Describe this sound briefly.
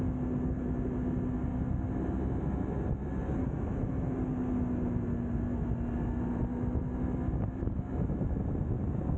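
Yamaha YZF-R3's parallel-twin engine running while riding, with heavy wind rush on the camera's microphone; the engine note holds steady, drifting gently up and down in pitch.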